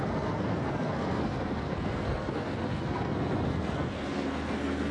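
Wind buffeting the microphone and water rushing past a moving boat, over the boat's engine. About four seconds in, a steady engine drone comes through more clearly.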